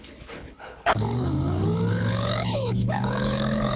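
A dog's long, drawn-out whining howl starts abruptly about a second in. Its pitch slides down and then back up, over a steady low hum.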